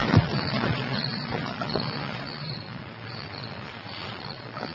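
Crickets chirping in short, evenly repeated chirps about twice a second, with a few faint knocks.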